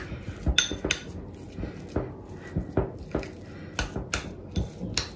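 Metal fork stirring and mashing a thick egg-yolk and mayonnaise filling in a small glass bowl, clinking against the glass about twice a second.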